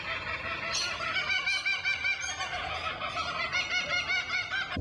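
Laughing kookaburra calling: a long run of rapid, rising-and-falling notes, about five a second, that stops abruptly near the end.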